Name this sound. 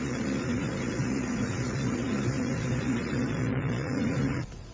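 electrical hum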